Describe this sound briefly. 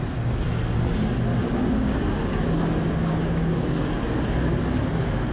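City street traffic with passers-by talking.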